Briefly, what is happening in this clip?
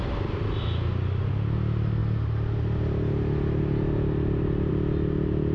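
Yamaha XSR 155's single-cylinder engine running through an aftermarket Akrapovic-replica exhaust while riding. The engine note mostly holds steady, shifting in pitch a few times.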